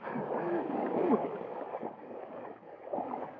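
Shallow river water sloshing and splashing at the bank while a small hooked rainbow trout is landed through the shallows. It is loudest from about half a second to two seconds in, then eases off.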